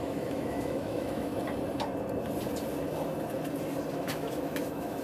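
Steady hum of a passenger train, with a few faint clicks.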